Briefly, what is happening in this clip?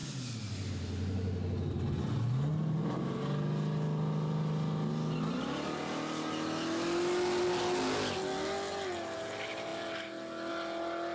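Drag-race car engines revving hard, the pitch sweeping up and down again and again.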